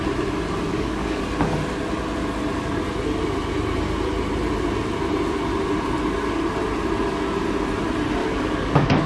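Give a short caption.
Char kway teow stir-frying in a carbon-steel wok over a high gas flame: the burner and the sizzling noodles make a steady noise.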